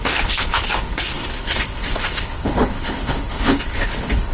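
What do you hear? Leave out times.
A new deck of matte, fairly thin oracle cards being shuffled by hand.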